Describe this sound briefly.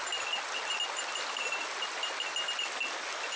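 Shallow stream running over gravel and stones: a steady, even babble of flowing water, with a scatter of short high-pitched notes over it.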